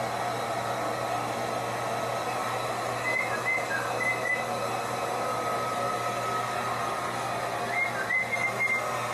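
Handheld hair dryer running steadily while blow-drying a wet white-bellied caique. Over it come short high whistled chirps in two quick runs of four or five notes each, the first about three and a half seconds in and the second near the end.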